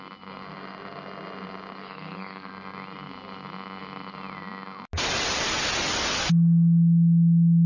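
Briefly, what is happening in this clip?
Eerie droning soundtrack with a high tone that sinks and climbs back.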